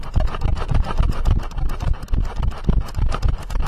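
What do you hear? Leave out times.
Loud rumbling, buffeting noise on a camera carried by a rider on horseback, pulsing in time with the horse's stride.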